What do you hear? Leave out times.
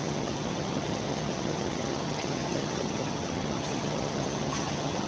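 A steady rushing noise that holds at one level throughout, with a few faint clicks now and then.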